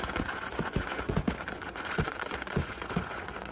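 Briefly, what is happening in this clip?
Kerala temple-festival fireworks (vedikettu) going off in an unbroken barrage.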